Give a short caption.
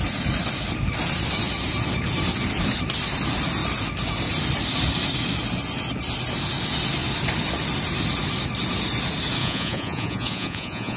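Hose-fed paint spray gun hissing steadily as it sprays waterproofing acrylic resin onto clay roof tiles.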